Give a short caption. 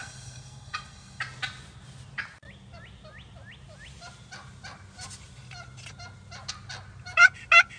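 Wild turkeys gobbling and calling.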